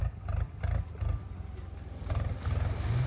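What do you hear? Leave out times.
An off-road SUV's engine pulling as it drives into a shallow river in two-wheel drive.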